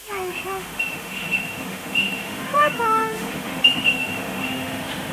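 Bell miners (bellbirds) calling: a constant chorus of short, repeated high ringing notes at one pitch.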